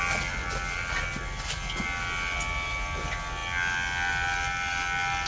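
Electric hair clippers buzzing steadily as they trim a man's hair.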